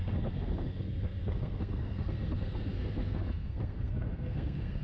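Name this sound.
motorcycle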